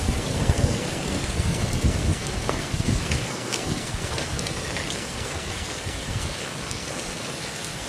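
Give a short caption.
Winter squall-line thunderstorm: steady rain hissing.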